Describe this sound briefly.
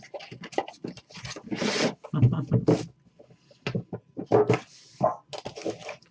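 Clear plastic wrapping crinkling and tearing, with cardboard scraping and light knocks, as a sealed trading card box is opened by hand.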